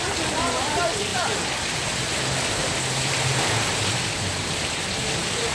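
Heavy rain falling steadily in a downpour, a dense, even hiss with no let-up.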